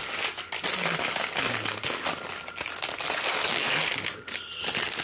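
Paper and plastic packaging of a Hot Wheels mystery pack crinkling and rustling as it is handled and opened by hand, with a short pause a little past the middle.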